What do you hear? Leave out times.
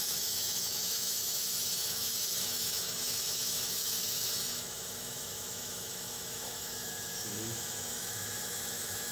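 Narrow bench belt sander running steadily, with the abrasive rasp of a steel golf shaft tip pressed against the belt in several passes.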